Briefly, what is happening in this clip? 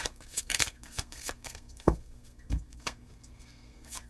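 A deck of fortune-telling cards being shuffled by hand.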